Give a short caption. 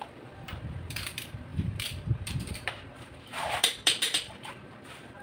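Socket and wrenches clinking and clicking against the head bolts of a Mitsubishi 4D34 diesel's cylinder head as they are fitted and tightened.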